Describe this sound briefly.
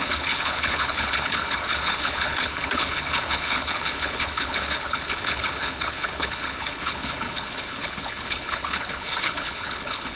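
Small waves lapping against the hull of a small boat.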